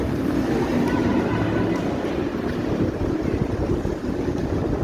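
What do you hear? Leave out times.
Volleyball gym ambience.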